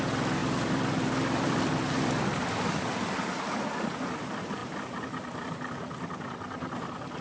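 A small boat's motor running with a steady hum, which dies away about two and a half seconds in, leaving a faint steady hiss.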